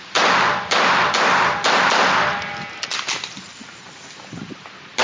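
9mm Glock 19 pistol with a compensator firing four quick shots, about half a second apart, each one ringing on in the echo of an indoor range. After a lull with light clicks, another shot comes near the end.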